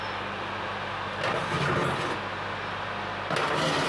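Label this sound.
oven rack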